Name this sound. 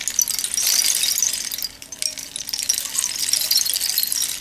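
crackling noise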